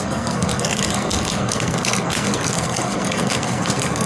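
Paper envelope being torn open by hand: faint crackling and small ticks of paper ripping and crinkling, with a few sharper snaps about a second in, two seconds in and near the end.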